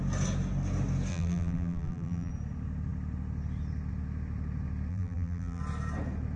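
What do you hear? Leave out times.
Mini excavator's diesel engine running while the machine tracks off its trailer.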